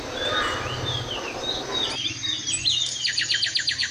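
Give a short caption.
Small birds chirping and trilling.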